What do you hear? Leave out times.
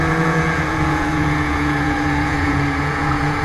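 Snowmobile engine running at trail speed.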